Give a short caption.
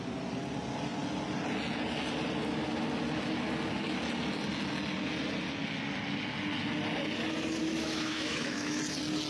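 A pack of stock cars racing on a short oval track, engines held at high revs, the sound swelling each time the cars pass close by, several times over.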